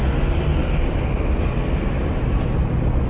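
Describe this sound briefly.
Steady low rumble of urban background noise, with faint, irregular footsteps on a snowy path.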